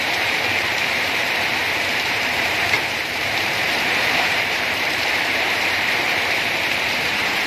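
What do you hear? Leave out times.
Very heavy rain pouring steadily onto a paved street, a constant even wash of rain noise.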